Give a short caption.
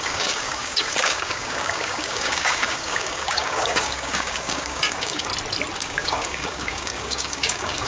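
Water splashing and sloshing in a shallow stream as frogs are rubbed and rinsed by hand in a wicker basket, over a light trickle of running water.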